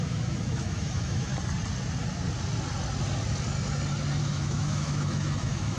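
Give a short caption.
Steady low rumble of an idling engine.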